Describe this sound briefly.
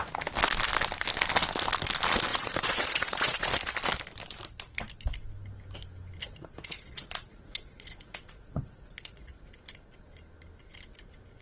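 Crinkling and tearing of a thin clear plastic wrapper being pulled off a toy minicar, with rustling of a paper insert and handling of a plastic capsule.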